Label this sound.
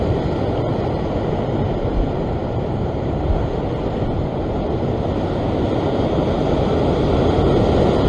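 ocean waves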